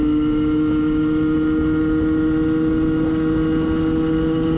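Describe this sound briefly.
Beta RR50 Track's 50cc two-stroke engine, its rev limiter disconnected, accelerating hard.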